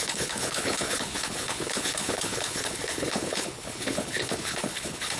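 Bicycle wheel being cleaned by hand: a long run of rapid, light, irregular ticking.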